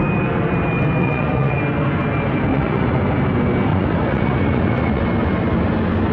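Twin-engine jet airliner climbing overhead after takeoff: a steady loud jet roar with a thin high whine that slowly falls in pitch as the plane draws away.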